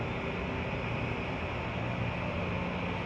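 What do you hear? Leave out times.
Steady mechanical drone of dockside and shipboard machinery, with a low hum and a higher whine held level and no distinct knocks or clangs, while a container gantry crane's spreader is lowered into a ship's cargo hold.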